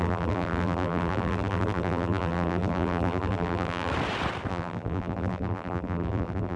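Wind buffeting a phone microphone held out of a moving car's window, over the car's road noise, with a brief swell of louder hiss about four seconds in.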